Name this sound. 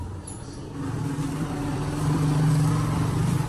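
vehicle engine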